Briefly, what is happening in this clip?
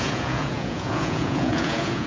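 Several motocross dirt bikes running on an indoor arenacross track, their engines rising and falling in pitch as the riders open and shut the throttle.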